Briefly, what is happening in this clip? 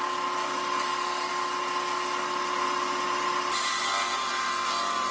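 Wood lathe running with a steady whine while a small round carbide tool takes light cuts on a spinning mesquite vase, giving a hiss of cutting over the motor.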